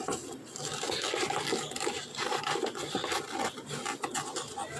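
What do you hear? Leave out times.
A furry pet chewing and tearing at something close to the microphone: quiet, irregular small crunches, clicks and crinkles.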